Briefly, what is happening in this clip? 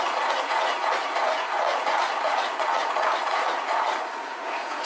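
Spoon stirring thick chocolate batter in a glass mixing bowl.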